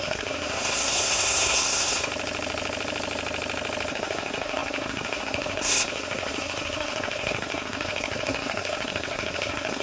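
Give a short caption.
Single-cylinder model horizontal steam engine with a brass cylinder running steadily on live steam.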